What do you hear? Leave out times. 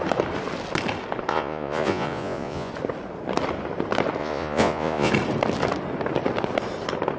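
Fireworks display.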